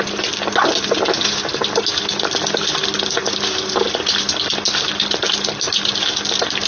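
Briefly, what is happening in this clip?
French bulldog eating moist food from a bowl: steady wet smacking and chewing with many small sharp clicks.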